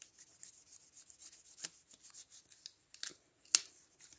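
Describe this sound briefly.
Fingertips pressing and smoothing aluminium tape onto card: faint crinkling and rubbing of the foil.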